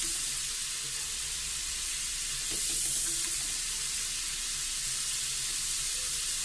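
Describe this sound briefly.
Soaked moong dal (split mung beans) deep-frying in hot oil inside a stainless steel mesh strainer in a kadai: a steady sizzle as moisture bubbles out of the lentils, with faint crackles.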